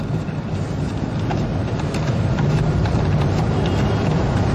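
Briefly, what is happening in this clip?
Scattered clicks and taps from hands and an Allen wrench fastening LED panels into a plastic traffic light housing, over a steady low rumble.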